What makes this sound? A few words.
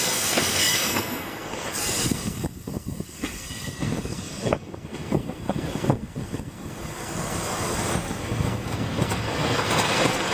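train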